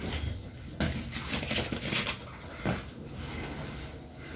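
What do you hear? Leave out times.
Plastic being handled: irregular rustling, clicks and light knocks.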